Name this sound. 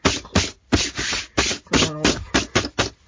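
plastic toy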